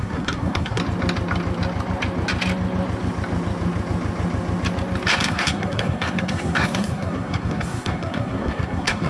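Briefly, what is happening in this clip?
Ursus C-328 tractor's two-cylinder diesel engine running at a steady throb while driving the hydraulic crane.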